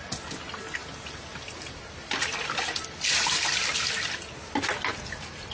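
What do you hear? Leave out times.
Food being washed by hand in a bowl of water: sloshing and splashing.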